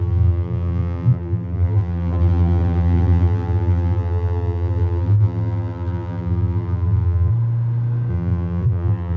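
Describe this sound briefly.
1989 Mitsubishi Mighty Max's carbureted four-cylinder engine heard from inside the cab during a full-throttle run up through the five-speed's gears.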